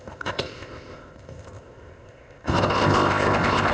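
Refrigerator door ice dispenser: a couple of faint clicks, then about two-thirds of the way in the dispenser motor starts with a steady hum and ice clatters out loudly.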